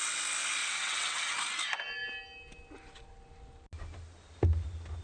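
A cordless circular saw cutting through a wooden board, the cut ending about one and a half seconds in and the blade spinning down with a fading whine. Near the end, a low rumble of wind on the microphone and one sharp thump.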